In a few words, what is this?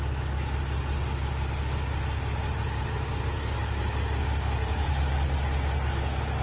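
truck engine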